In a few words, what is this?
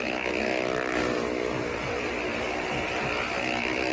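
motorcycle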